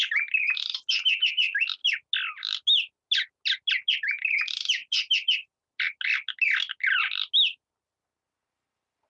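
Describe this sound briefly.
Western purple martins singing: a rapid, chattering run of chirps and gurgling notes, broken by a few short pauses.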